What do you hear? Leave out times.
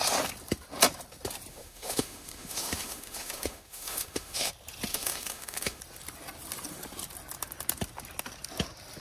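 African elephant browsing on a dry thorny bush: twigs snapping and dry branches crackling and rustling in irregular clicks.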